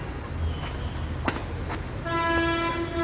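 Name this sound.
train horn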